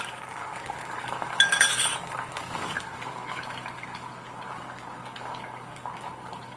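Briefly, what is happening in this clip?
Omelette mixture sizzling in hot oil in a Vinod tri-ply stainless steel fry pan, loudest as the egg goes in and settling to a steady, lower hiss.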